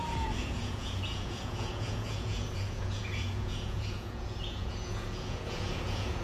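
Young chicks peeping: scattered short, high cheeps, over a steady low hum.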